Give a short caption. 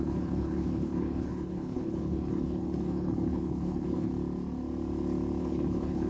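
Small outboard motor pushing an inflatable dinghy, running steadily at cruising speed, heard from aboard.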